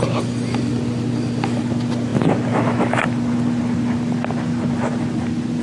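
Beagle moving about on a hard floor: a few scattered light taps and clicks, the sharpest about three seconds in, over a faint steady hum.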